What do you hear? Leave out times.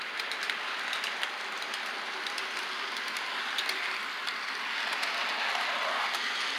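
HO-scale model freight train rolling along its track.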